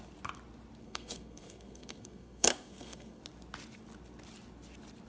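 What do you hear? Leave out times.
Turquoise fluffy slime being stretched, folded and pressed by hand, giving sticky crackles and small pops.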